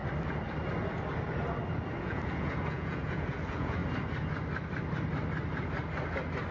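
Passenger train running at speed, heard from an open coach doorway: steady wheel-and-rail roar with fast, even clickety-clack over the rail joints, growing clearer through the second half, over the low drone of the hauling WDM3D ALCO diesel locomotive.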